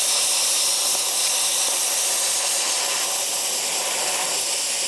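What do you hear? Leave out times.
Compressed-air blow gun hissing steadily as its jet is played over a car door's paint, blowing off loose, flaking paint.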